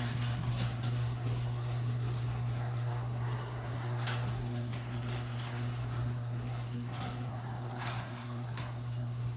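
LiftMaster garage door opener motor humming steadily as it drives the sectional metal door along its tracks, with light knocks and rattles from the moving door. It starts abruptly and cuts off about twelve seconds later.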